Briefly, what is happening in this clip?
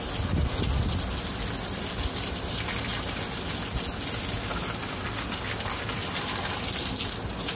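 Garden hose spraying a steady stream of water onto the base of a fence post, splashing onto and soaking dry-poured post-hole concrete mix so it will set.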